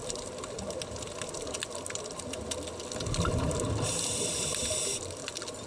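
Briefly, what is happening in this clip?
Scuba regulator breathing heard underwater.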